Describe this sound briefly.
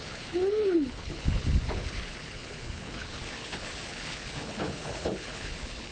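Seasoned fish fillets frying in butter in a nonstick pan, a steady sizzle as they are flipped over with a fork.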